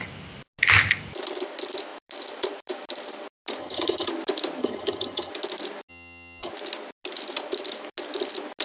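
Typing on a computer keyboard: quick runs of key clicks begin about one and a half seconds in and go on with short pauses between them.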